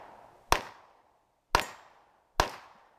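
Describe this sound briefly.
Pistol shots fired in quick strings of several rapid cracks.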